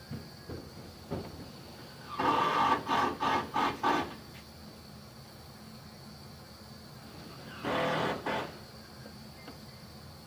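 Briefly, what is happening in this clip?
Sewer inspection camera's push cable being pulled back out of a cast iron drain line in four short pulls. Each pull is a quick burst of rattling clicks, heard over a steady hum with a faint high whine.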